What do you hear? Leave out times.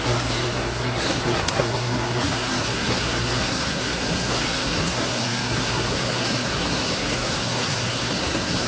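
A steady low machine hum under a general kitchen din, with water and raw shrimp being worked by hand in a steel tray.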